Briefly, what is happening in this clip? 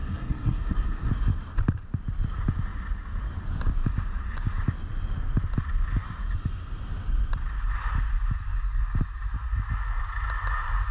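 Wind buffeting a helmet-mounted action camera's microphone at speed, with the hiss and scrape of skis on groomed snow swelling with each turn.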